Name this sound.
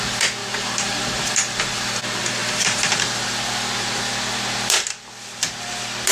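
laptop bezel clip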